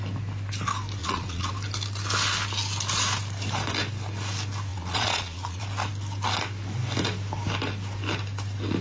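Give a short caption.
Close-up crunching of packed shaved ice being bitten and chewed: a dense run of crisp, irregular crunches, with a steady low hum underneath.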